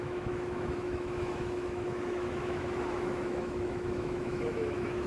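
Small boat's motor running at a steady speed: a constant hum over a rush of wind and water.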